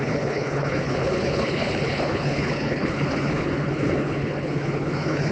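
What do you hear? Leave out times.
Diesel-electric locomotive, a CFR Class 65 re-engined with a GM/EMD power unit, running steadily as it approaches slowly at the head of a passenger train, with a steady low drone.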